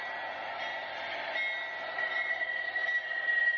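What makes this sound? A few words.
model train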